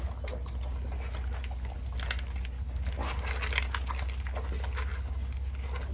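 Golden Retriever puppies eating dry kibble from a plastic bowl: a scatter of crunches and clicks of kibble and bowl, busiest around the middle, over a steady low hum.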